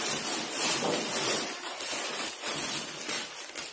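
Thin plastic carrier bag rustling unevenly as hands rummage in it and pull clothes out.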